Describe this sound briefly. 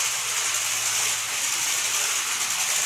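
N-gauge model electric trains running on the layout's track: a steady, dense clatter of small wheels over rail joints with a faint motor whine.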